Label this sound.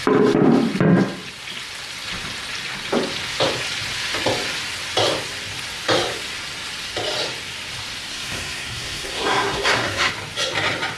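frying pan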